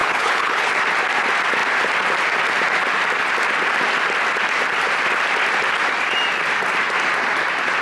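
Audience applauding: many people clapping steadily, easing off slightly near the end.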